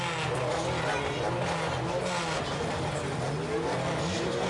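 Racing car engines running and revving on the track, their pitch rising and falling.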